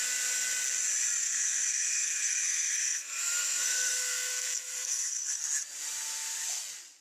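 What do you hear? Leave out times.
Small hand-held rotary tool with a burr running against a metal tenor saxophone mouthpiece, grinding and shaping the metal.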